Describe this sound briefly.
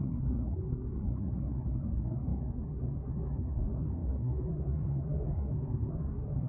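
Steady low road rumble inside a moving car's cabin: tyre and engine noise while driving, with a few faint small clicks.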